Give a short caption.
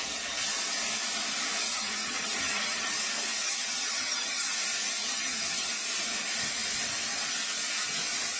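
Steady rushing noise of a moving railway carriage heard from an open window, with wind blowing across the microphone.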